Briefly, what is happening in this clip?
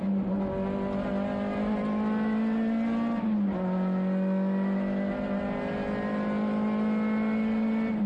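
Škoda 130 LR rally car's rear-mounted four-cylinder engine at high revs under full load, heard from inside the cabin. Its note holds high and creeps slowly upward, with several sharp dips in pitch that quickly recover.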